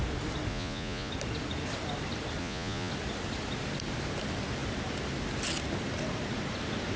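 Steady outdoor background hiss, with a few sharp clicks and a short rustle a little before the end.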